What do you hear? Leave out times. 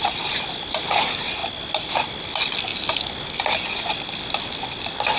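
Sausage frying in oil in a steel canteen cup, with a light sizzle and irregular clicks and scrapes of metal against the cup's sides as the pieces are stirred.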